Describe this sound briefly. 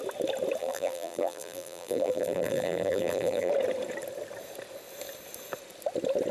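Scuba diver breathing through a regulator underwater.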